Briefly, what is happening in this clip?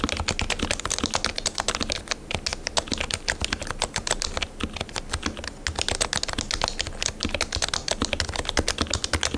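Continuous fast typing on an HHKB Professional 2 with Topre electro-capacitive switches, lubed with Krytox 205g2 and with Permatex-lubed stabilisers: a dense, unbroken stream of keystrokes.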